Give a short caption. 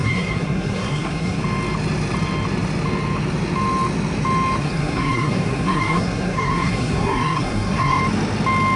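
Vehicle reversing alarm beeping at an even pace over a steady low engine rumble, as of a truck backing up.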